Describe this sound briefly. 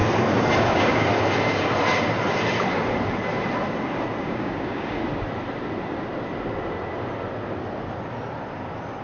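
Boeing 767 jet engines on final approach as the airliner passes low overhead.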